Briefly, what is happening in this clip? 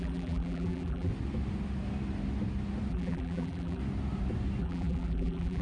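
Steady low hum of a running motor, with one steady low tone under it.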